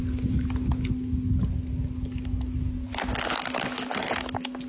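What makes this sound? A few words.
dog chewing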